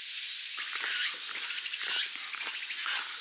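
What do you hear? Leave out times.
Steady high-pitched hiss of a summer insect chorus.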